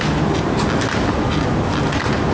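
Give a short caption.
Gloved hands screwing a new spin-on oil filter onto its housing: scattered light clicks and rustles at uneven intervals over a steady background hiss.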